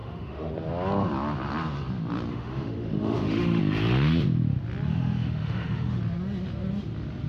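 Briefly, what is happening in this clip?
Motocross bike engines revving, their pitch rising and falling again and again as the bikes accelerate and ease off, several overlapping.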